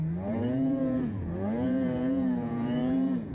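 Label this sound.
snowmobile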